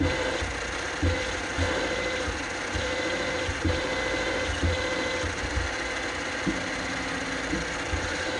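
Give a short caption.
Benchtop mill's motor running steadily while a drill bit is pecked into metal parts.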